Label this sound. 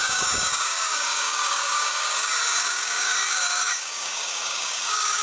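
circular saw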